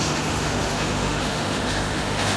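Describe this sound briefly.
Steady water trickle and bubbling of aquarium filters and air pumps, over a steady electrical hum.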